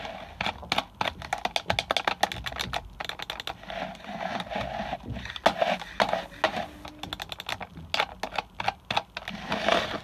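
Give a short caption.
Computer mouse clicking, many sharp clicks in irregular quick runs, with softer rustling noise between them.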